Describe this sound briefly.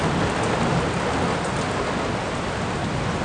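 Steady rain falling.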